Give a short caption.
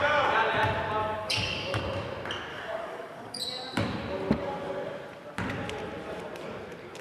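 A basketball bouncing on a hardwood court as a player dribbles at the free-throw line, the bounces echoing through a large, near-empty arena, with a few brief high squeaks among them.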